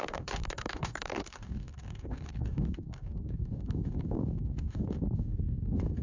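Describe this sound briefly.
Wind buffeting a phone's microphone outdoors: a heavy, uneven low rumble.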